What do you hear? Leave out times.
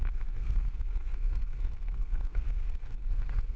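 Four-wheel-drive vehicle driving off-road and wading creek crossings, heard through a camera mounted outside the vehicle: a steady low rumble of engine, wind and tyres, with scattered knocks and rattles from the rough track and water pushing against the body.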